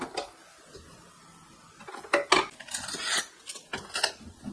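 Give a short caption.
Food containers and packages being set into refrigerator door bins and onto shelves: scattered clinks and knocks of containers against the bins and shelves.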